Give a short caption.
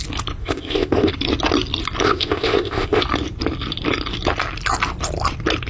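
Close-miked chewing of raw seafood.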